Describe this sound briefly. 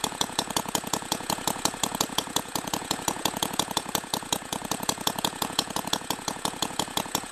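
Jerry Howell model V-twin petrol engine running steadily with a fast, even beat.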